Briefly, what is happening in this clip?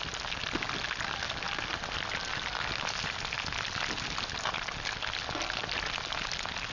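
Battered fish pieces deep-frying in hot oil in a frying pan.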